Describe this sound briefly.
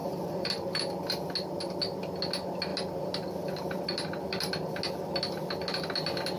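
Jet JMD-2S milling machine table being moved slowly along its ways under a dial test indicator.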